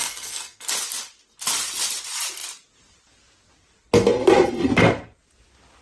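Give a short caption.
Wooden spoon lightly scraping rice in a wok.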